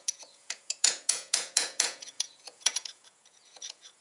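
Hammer striking a steel punch to flatten the bent-over tab of the soft steel lock washer behind a motorcycle front sprocket nut: sharp metallic taps. There is one tap at the start, then a quick run of about five taps from about a second in, and a couple more, fading to faint ticks near the end.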